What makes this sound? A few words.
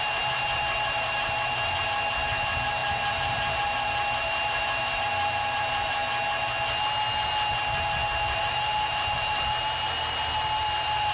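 mag drill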